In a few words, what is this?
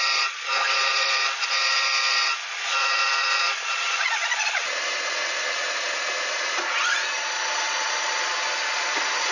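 milling machine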